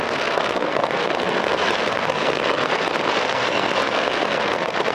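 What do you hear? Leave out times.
Large fireworks display: a continuous, dense barrage of overlapping shell bursts and crackling, with no pause between them.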